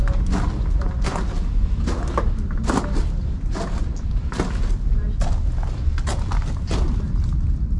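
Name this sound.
footsteps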